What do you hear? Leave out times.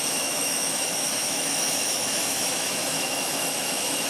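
Jet airliner engines running at high power.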